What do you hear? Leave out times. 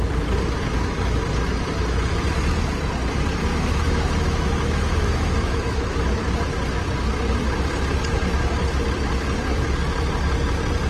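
Steady low rumble of a running vehicle, with no clear change in pitch or level.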